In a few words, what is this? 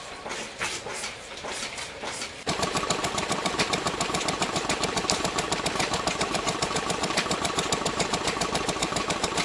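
stationary engine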